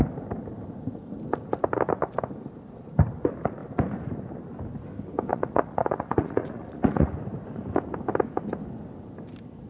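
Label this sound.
fireworks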